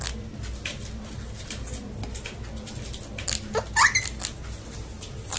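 Indian ringneck parakeet making a scatter of small clicks and taps, with one short rising squeak about three and a half seconds in.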